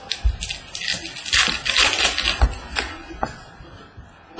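Football trading cards being handled on a wooden table: scattered clicks and a dense stretch of rustling and clicking as cards slide and are sorted, then a sharp tap near the end.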